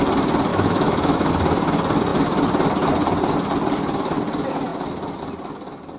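Dump truck with its engine running and its tipper bed raised, unloading a load of sand: a steady noise that dies away over the last second and a half.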